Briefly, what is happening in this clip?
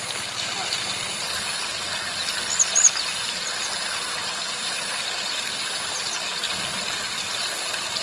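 Steady outdoor ambience.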